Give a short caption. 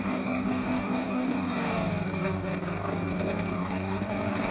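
DJI Phantom quadcopter's motors and propellers running in flight, heard through the GoPro mounted on the drone: a loud, steady hum.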